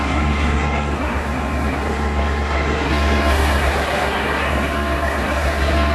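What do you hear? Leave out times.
Metrolink diesel locomotive pulling out and passing close by.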